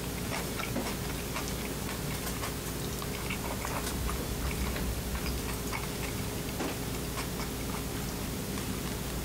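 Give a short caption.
Eating sounds from a meal of spicy braised shrimp and fried rice: scattered small clicks and crunches of chewing, with chopsticks and a spoon tapping on the dishes, over a faint steady hum.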